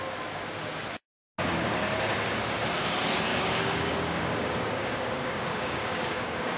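Coach engine and road noise heard from inside the passenger cabin: a steady rumble with a hiss of tyres and wind. It cuts out briefly about a second in, then comes back a little louder.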